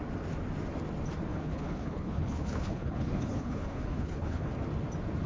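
Steady low rumble of a bus running on the road, heard from inside the cabin, with faint small rattles.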